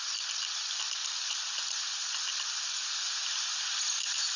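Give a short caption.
Great tit pecking and hammering at sunflower seeds on a wooden feeder tray: irregular sharp taps and clicks over a steady hiss.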